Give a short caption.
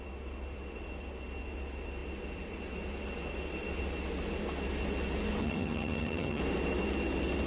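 A BR232 diesel freight locomotive approaches.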